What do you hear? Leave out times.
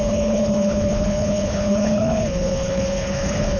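FPV racing quadcopter's T-Motor brushless motors and propellers on a 6S battery, whining and rising and falling in pitch with the throttle over a steady rush of noise.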